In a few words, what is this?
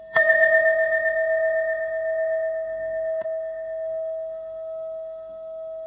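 singing bowl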